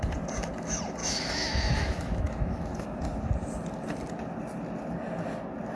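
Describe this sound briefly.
A plastic Godzilla toy figure and its rock base being handled and moved about on a table, over a steady hum.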